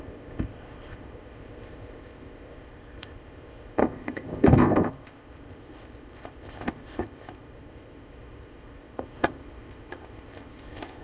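Tool and hand noises as the top-mounted cartridge oil-filter housing cap of a Hyundai Avante AD 1.6 CRDi diesel is unscrewed and lifted out: scattered clicks and knocks, with a cluster of knocks and rubbing near the middle and a sharp knock about nine and a half seconds in.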